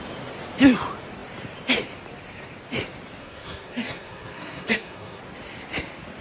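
A person giving short, breathy gasps about once a second.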